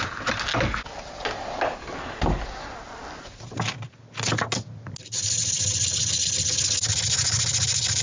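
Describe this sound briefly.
Abrasive rubbed hard against a steel razor blank clamped in a vise.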